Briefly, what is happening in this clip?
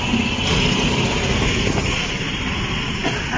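Busy city street ambience: steady road-traffic noise from passing cars and trucks.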